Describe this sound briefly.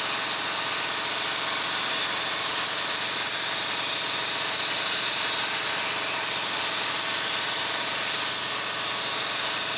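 CNC plasma cutter torch cutting steel plate: the plasma arc gives a loud, steady hiss.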